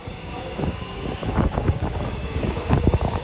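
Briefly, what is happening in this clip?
A Melbourne Metro electric suburban train rolls past along the platform, its wheels knocking over the rail joints over a steady rumble.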